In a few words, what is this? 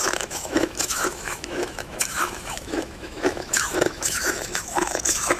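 ice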